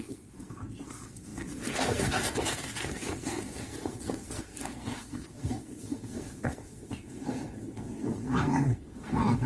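Ten-week-old Boxer-Malinois mix puppies playing with a larger dog: dog sounds over a run of quick scuffs and taps. The sound grows louder about one and a half seconds in and peaks again near the end.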